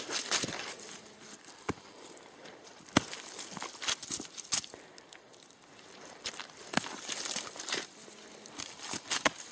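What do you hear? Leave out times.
Irregular chopping strikes of a long-handled hand tool into a packed dirt path, cutting out tree roots, with scraping and rustling of soil and leaves between the blows.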